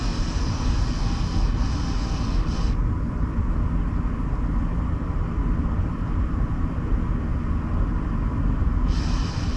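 An old Core 2 Duo laptop running as it boots, giving a steady low hum and rumble with a faint hiss that comes and goes, which the owner thinks may come from a failing hard drive or a disc stuck in the optical drive.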